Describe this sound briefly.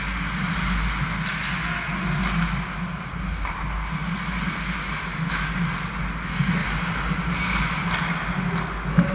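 Indoor ice hockey rink during play: a steady low hum under skate blades scraping the ice and scattered clacks of sticks and puck.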